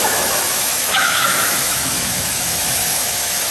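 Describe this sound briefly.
Pressure washer spraying water over a car's body: a steady hiss.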